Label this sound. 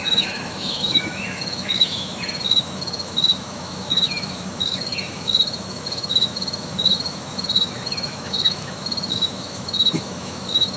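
insect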